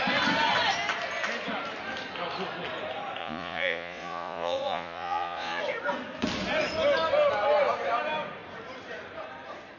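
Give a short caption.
Dodgeballs smacking off players and the hardwood floor during a live dodgeball rally, several sharp impacts scattered through, with players' voices calling out throughout. The sounds ring in a large, echoing gymnasium.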